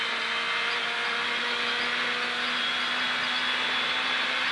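Citroën Saxo rally car's engine running flat out at a steady pitch, heard inside the cabin with road and tyre noise.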